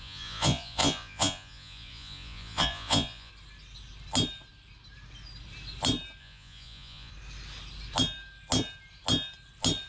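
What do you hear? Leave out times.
Ball-peen hammer striking an old bearing used as a driver, tapping a new pre-packed bearing into a Suzuki V-Strom 1000's rear wheel hub. About two dozen sharp metal-on-metal strikes, each with a brief ring, come in bursts of a few quick blows separated by short pauses.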